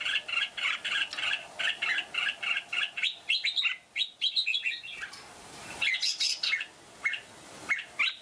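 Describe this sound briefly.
Young red-whiskered bulbul singing: quick runs of bright chirping notes that go on almost without pause, with a few short breaks.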